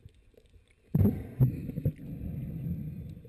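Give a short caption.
Seawater splashing and gurgling around a camera at and just below the surface.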